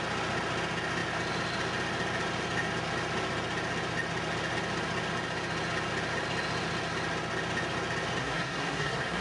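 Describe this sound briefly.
John Deere combine harvesting soybeans: its diesel engine and threshing machinery running steadily under load.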